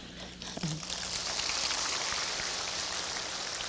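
Audience applauding. The clapping builds up about a second in and then holds steady.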